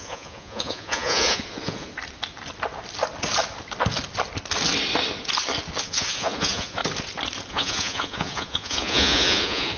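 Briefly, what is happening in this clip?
Close-miked eating sounds of a man chewing mouthfuls of noodles and pork belly, dense with rapid crackly clicks and wet mouth noises. Between bites, his fingers scoop food off a foil-lined tray.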